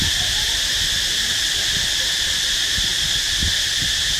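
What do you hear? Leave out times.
Steady insect chorus, a constant high buzz, over low irregular wind rumble on the microphone.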